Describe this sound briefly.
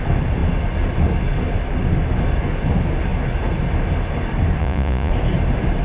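Passenger train running along the track, heard from on board: a steady rumble of wheels on rails with no breaks or pauses.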